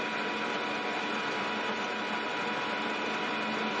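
Metal lathe running with its chuck spinning: a loud, steady mechanical hum with a steady whine from the spindle drive.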